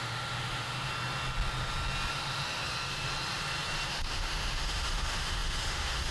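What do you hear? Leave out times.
Rolls-Royce Spey low-bypass turbofans of a Hawker Siddeley Nimrod MR2 running on the ground, heard from the intakes: a loud, high-pitched whine over a rumble.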